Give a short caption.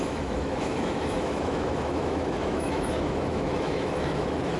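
Moscow metro train pulling away and running through the tunnel, heard from inside the car.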